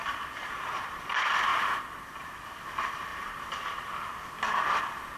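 Ice rink sounds during a hockey game: hissing scrapes, such as skate blades on the ice, about a second in and again near the end, with a few light clicks between them.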